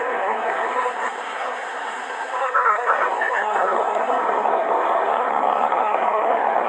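Boat engines running steadily under wind and water rush, the engine tone growing fuller in the second half as another fishing boat passes close alongside.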